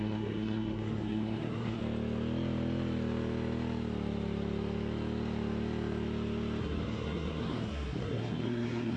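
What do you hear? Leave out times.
ATV engine running as the quad is ridden through mud and standing water.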